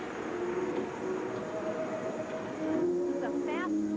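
Large arena crowd making a steady noise of cheering, with some long held shouts standing out and rising calls near the end.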